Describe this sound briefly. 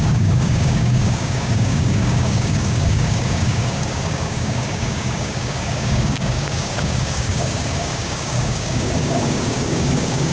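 Light rain falling, a soft steady hiss.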